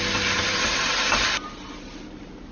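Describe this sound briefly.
Fish cakes sizzling in sauce in a color-coated frying pan as a spatula stirs them.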